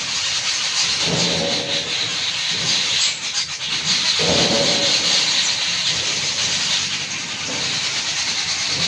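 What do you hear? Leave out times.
A flock of small birds chirping together in a dense, continuous high chatter.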